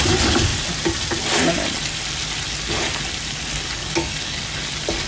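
Fried chicken wings being stirred and turned in buffalo sauce in a nonstick frying pan, wet stirring noises loudest in the first second. A sharp click about four seconds in and a smaller one about a second later.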